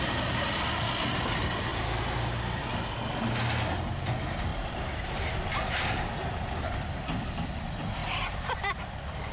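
Diesel engine of a 2004 Freightliner Columbia day cab running steadily as the truck pulls away towing a tandem-axle flatbed trailer, with a short loud burst of noise about three and a half seconds in.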